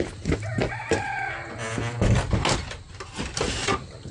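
Chickens calling, with one drawn-out, wavering call lasting about a second, among scattered knocks and a brief rustling hiss.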